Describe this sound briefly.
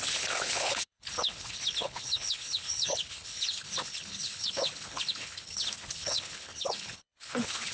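Chickens: chicks peeping over and over in high chirps, with a hen clucking lower down. Between the runs of peeping comes a steady hiss crackling with many small clicks.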